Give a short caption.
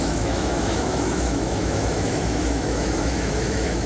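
Dirt late model race cars' open-exhaust V8 engines running at speed around a dirt oval, a loud steady drone that wavers slightly as the cars circle.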